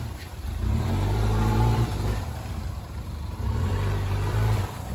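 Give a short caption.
Off-road 4x4's engine ticking over.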